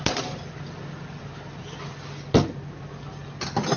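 Stirring food in a wok: a sharp clank of the utensil against the pan about a third of a second in and another just past halfway, then quick clattering and scraping near the end, over a steady low hum.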